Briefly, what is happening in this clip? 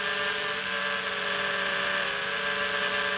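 Electric motor and propeller of a radio-controlled aircraft heard from its onboard camera: a steady whine of several tones over a hiss.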